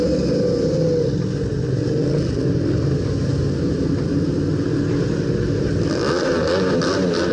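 Motorcycle engines running in street traffic, one engine's pitch falling during the first second or so as it eases off, then a steady engine drone; a run of clicks near the end.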